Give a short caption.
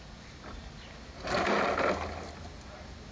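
A child's plastic toy dump truck and plastic shovel clattering and scraping on rough concrete: one sharp click.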